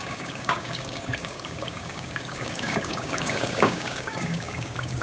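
Meat curry gravy simmering in a pot as a spatula stirs through the pieces: quiet wet bubbling and sloshing, with scattered small clicks and scrapes of the spatula.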